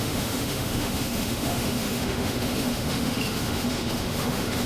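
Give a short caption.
Electric ice-shaving machine running steadily, its blade shaving a block of ice into snow-like flakes: an even hum with a dense grinding noise over it.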